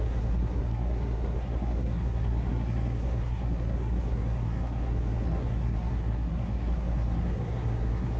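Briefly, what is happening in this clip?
Cessna 172 Skyhawk's piston engine and propeller droning steadily, heard inside the cockpit.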